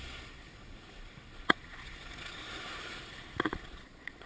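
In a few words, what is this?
skis on snow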